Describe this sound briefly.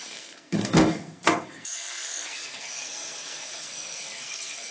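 A power drill with a countersink bit whines steadily as it cuts holes in a painted sheet-metal housing.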